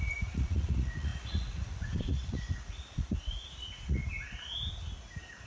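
Birds chirping in woodland, with a short rising chirp repeated several times in the second half. Beneath them come irregular low knocks and rustling as sticks are pushed into a small campfire.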